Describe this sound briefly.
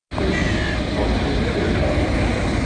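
A steady low outdoor rumble.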